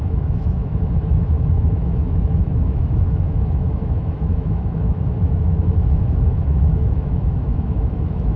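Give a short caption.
Steady low rumble of a car driving along at road speed, heard from inside the cabin: tyre and engine noise.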